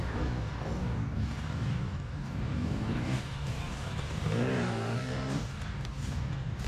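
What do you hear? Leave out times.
Dirt bikes racing past one after another on a woods trail, their engines revving up and down as the riders work the throttle through the turns.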